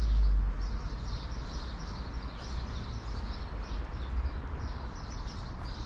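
Small birds chirping over and over in the trees, over a steady hum of city traffic. A heavy low rumble drops away about half a second in.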